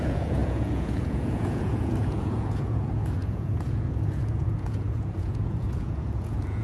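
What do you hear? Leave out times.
Road traffic rumbling steadily.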